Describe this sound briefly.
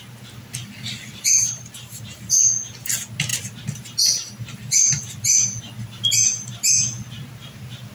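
Paintbrush scratching in short strokes across cardboard, with a small bird chirping on and off throughout in short high calls.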